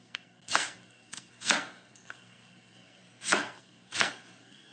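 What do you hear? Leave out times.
Kitchen knife cutting Korean radish and green onion on a cutting board.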